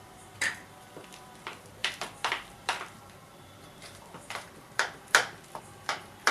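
Hand beating thick urad dal batter in a plastic bowl: a string of about a dozen sharp, irregular slaps and taps as the hand strikes the batter and the bowl.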